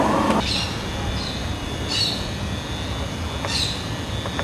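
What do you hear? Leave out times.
Birds chirping.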